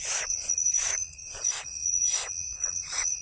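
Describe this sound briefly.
Crickets trilling steadily in two high tones.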